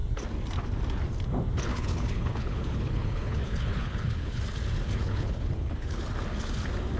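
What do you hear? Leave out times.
Wind buffeting a ride camera's microphone over mountain bike tyres rumbling and the bike rattling on a dirt trail.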